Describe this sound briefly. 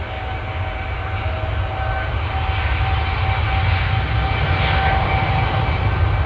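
Jet airliner passing by: a heavy low rumble with a whining engine tone that grows louder.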